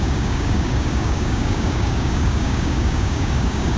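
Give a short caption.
A rocky mountain stream rushing over boulders and rapids: a steady, unbroken sound of white water.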